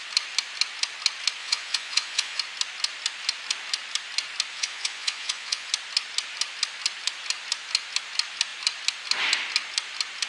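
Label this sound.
kitchen timer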